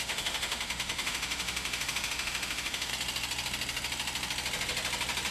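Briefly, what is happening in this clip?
Excavator-mounted hydraulic breaker hammering rapidly against the base of a reinforced concrete pile, opening the crack along the pile head's cut line.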